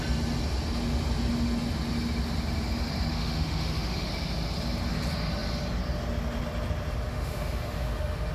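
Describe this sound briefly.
Slow freight train rolling past close by.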